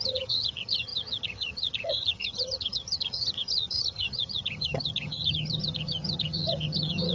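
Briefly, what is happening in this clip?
Birdsong ambience: dense high chirping from many small birds.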